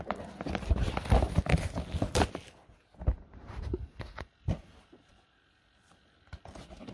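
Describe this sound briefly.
Plastic Blu-ray cases being handled.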